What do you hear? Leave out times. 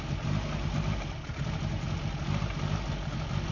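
1971 MG Midget's 1275 cc A-series four-cylinder engine idling with the rocker cover off and the valve gear exposed. It is running terribly, unevenly, with its loudness rising and falling.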